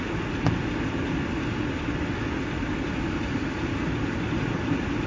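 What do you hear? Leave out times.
Steady low rumble of vehicle engines idling, with a couple of faint knocks.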